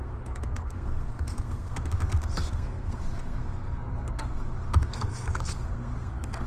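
Typing on a computer keyboard: scattered, irregular keystrokes.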